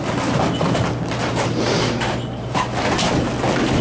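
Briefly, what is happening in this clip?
Light-contact kung fu sparring between two people: irregular quick slaps and taps of strikes and blocks, with footwork scuffing on the foam mats and brief squeaks.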